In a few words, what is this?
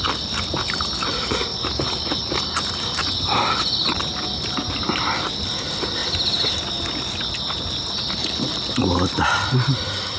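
insects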